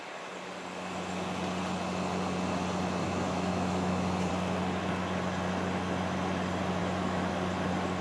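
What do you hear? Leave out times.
2013 Frigidaire 12,000 BTU window air conditioner running: a steady low hum with a rush of air from its fan.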